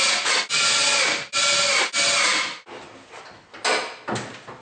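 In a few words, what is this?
cordless drill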